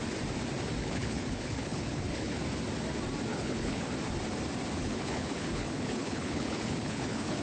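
Mountain river water rushing over a rock cascade: a loud, steady rush of whitewater.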